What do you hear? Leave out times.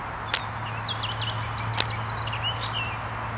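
Birds chirping in short bunches over a steady background hiss, with a few sharp clicks spaced through it.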